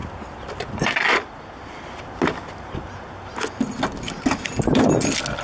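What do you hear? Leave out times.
A bunch of car keys on a lanyard jangling as they are handled, with several sharp clicks and knocks scattered through.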